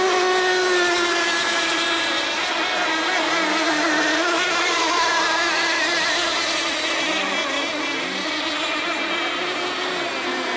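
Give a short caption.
Several racing tunnel-hull boats running flat out together, a high, whining engine note that wavers in pitch.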